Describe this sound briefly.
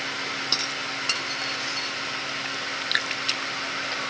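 A metal fork clicking and scraping lightly on a ceramic dinner plate while food is picked up: a handful of small, scattered clicks over a steady faint hiss and hum.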